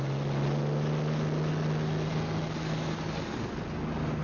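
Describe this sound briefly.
GMC Syclone's turbocharged 4.3-litre V6 running hard, heard from inside the cab, its pitch stepping up and down as the throttle changes. Steady wind and road noise run underneath.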